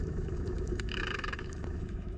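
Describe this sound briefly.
Steady low drone of a motorboat engine heard through the water, muffled.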